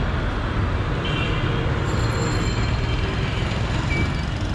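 Steady noise of busy road traffic: engines of passing motorbikes, auto-rickshaws and buses with a constant low rumble.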